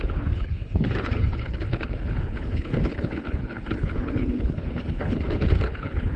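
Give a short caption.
Mountain bike riding down a dirt forest trail: steady wind rumble on the mounted microphone and tyre noise on the dirt, with frequent rattling knocks from the bike over roots and bumps.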